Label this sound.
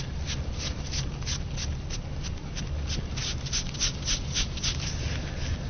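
scraping tool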